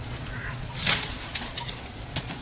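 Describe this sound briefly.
Leafy citrus branches rustling, with sharp snaps and knocks as fruits are picked by hand and dropped into a plastic basket.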